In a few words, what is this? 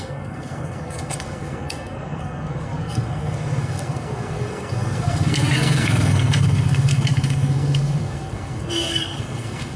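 screws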